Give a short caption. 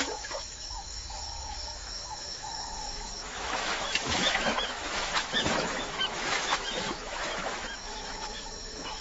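Marsh wildlife ambience: a steady, high, pulsing chirr runs under scattered short animal calls.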